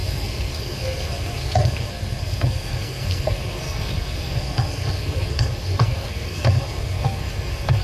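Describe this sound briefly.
Chopped garlic sizzling in oil in a non-stick pan, stirred with a plastic spatula that scrapes and taps against the pan at irregular intervals.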